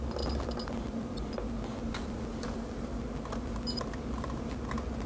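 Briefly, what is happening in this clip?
Computer keyboard keys being typed in irregular runs of clicks, over a steady low electrical hum.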